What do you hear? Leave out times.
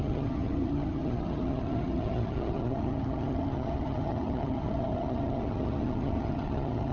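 Inside a moving metro train: the steady running rumble of the carriage on the track under a constant low hum.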